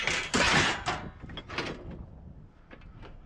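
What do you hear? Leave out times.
Scrap metal pieces being handled and loaded: scattered knocks and clanks.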